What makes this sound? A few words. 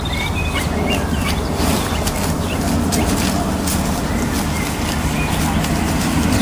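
blackbird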